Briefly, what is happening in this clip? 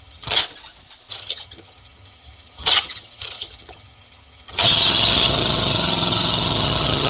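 Single-cylinder Hawk 250 motorcycle being kick-started on a cold start in about 20 °F: a few kicks that don't catch.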